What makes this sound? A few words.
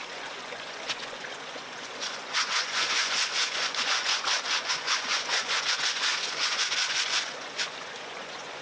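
classifier sieve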